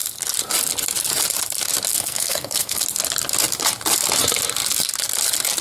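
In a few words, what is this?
foil wrapper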